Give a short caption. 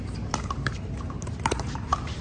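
Paddles striking a plastic pickleball during a rally: sharp pops at irregular intervals.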